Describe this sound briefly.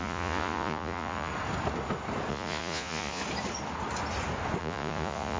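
Car driving along a road: steady tyre and road noise.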